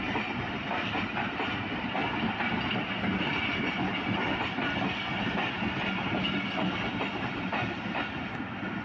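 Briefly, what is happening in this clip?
Passenger coaches of a departing train rolling past close by.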